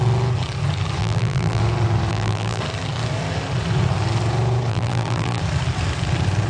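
Several demolition-derby cars' V8 engines running hard together, revving up again and again as the cars push and ram one another in the dirt.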